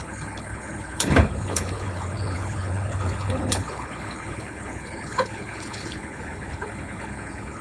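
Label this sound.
boat motor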